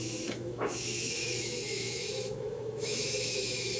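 Airy hiss of long, hard draws on a counterfeit calabash pipe, a couple of seconds each with short breaks between. The pipe is being drawn hard to keep it lit; its stem joint leaks air.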